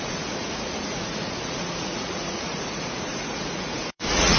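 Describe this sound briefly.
Steady rush of a waterfall.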